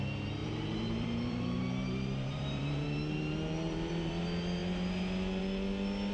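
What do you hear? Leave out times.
VW Fun Cup race car's engine heard from inside the cockpit, running hard through the gears.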